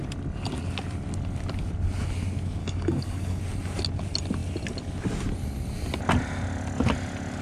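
Small outboard motor on an inflatable boat running steadily at low speed, a low even hum, with a few sharp knocks about two-thirds of the way through.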